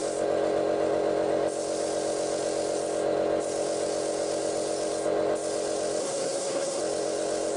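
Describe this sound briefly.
Air spray gun hissing as it sprays primer, cut by many brief pauses as the trigger is let off and pulled again, over the steady hum of an air compressor running.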